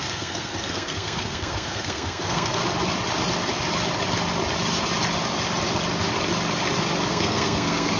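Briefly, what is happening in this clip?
Backpack pesticide sprayer running, with a steady hiss of spray through its wand.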